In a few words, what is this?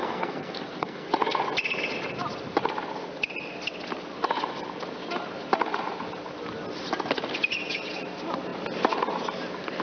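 tennis ball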